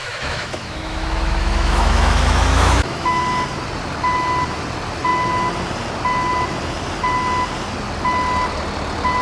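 A motor vehicle engine running and rising in pitch as it revs up, cut off abruptly, then a reversing alarm beeping once half a second in short, even beeps.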